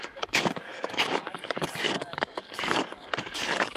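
Snowshoe footsteps on a packed snow trail: an irregular run of soft crunches, several a second.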